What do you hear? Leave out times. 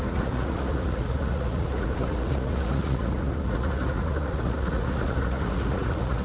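Engineless gravity race car coasting fast downhill: a steady, loud rush of wind on the onboard microphone mixed with the rumble of its small tyres on asphalt.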